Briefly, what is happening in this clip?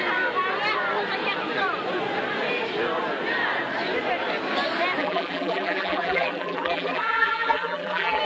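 Crowd chatter, many voices talking at once in a dense, steady babble.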